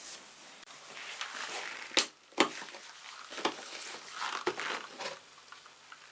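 Cloth rubbing over metal, then two sharp plastic clicks less than half a second apart and plastic scraping and rustling as a clear plastic storage box's clip-on lid is unlatched and lifted.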